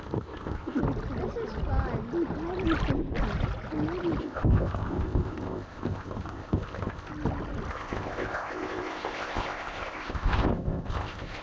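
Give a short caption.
Water washing along the hull of a small boat moving slowly across a lake, a steady wash with a low irregular rumble, and faint voices underneath.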